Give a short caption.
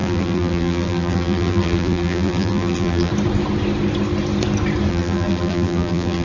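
Aquarium filtration running: a steady trickle and bubbling of water, with a constant low hum from the pump.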